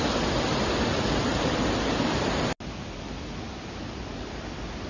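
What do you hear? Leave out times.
Waterfall rushing steadily as it plunges into a pool.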